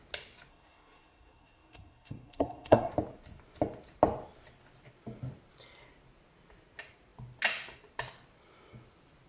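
Scattered light taps and clicks of a clear acrylic stamp block being pressed, lifted and set down on paper over a cutting mat, along with a plastic ink pad being handled. A brief scrape comes about seven and a half seconds in.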